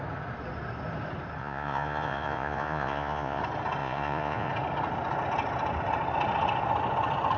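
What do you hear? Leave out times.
Model diesel locomotive and its train running along the layout track.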